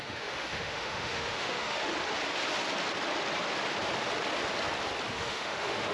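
Water rushing and splashing along a sailing catamaran's hull as it moves under sail, with wind buffeting the microphone. A steady rush that grows louder about one and a half seconds in.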